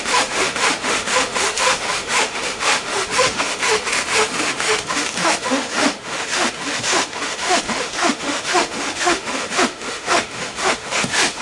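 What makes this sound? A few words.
saw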